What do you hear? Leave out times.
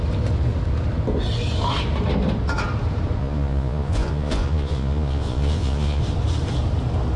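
Steady low roar of a commercial wok burner.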